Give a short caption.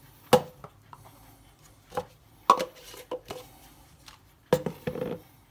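Hands handling plastic containers, a whey protein tub and a plastic shaker bottle with a mixer grid being taken apart. Irregular clicks, taps and knocks of plastic parts, with stretches of rustling and scraping in between.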